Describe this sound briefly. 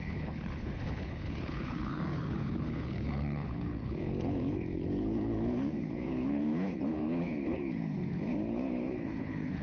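Motocross bike engine heard on board while racing a dirt track, its pitch rising and falling over and over as the rider opens the throttle and shifts.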